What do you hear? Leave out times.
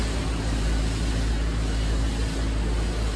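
Plastic film recycling and washing line running: a loud, steady machine drone with a constant low hum and steady low tones under a wash of noise.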